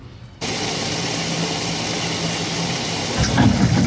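Water rushing into the tub of a top-loading washing machine as it fills: a steady, loud hiss that starts abruptly about half a second in. A low, uneven rumble joins it near the end.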